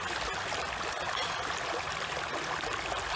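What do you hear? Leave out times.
Shallow stream running steadily over a small drop and around rocks, a continuous rushing and rippling of water.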